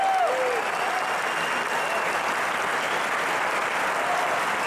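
Audience applauding steadily at the end of a performance, with a few voices calling out in the first second.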